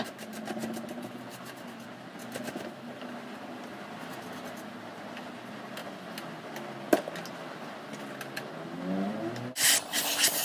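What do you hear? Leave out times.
Light clicks and handling of metal console parts.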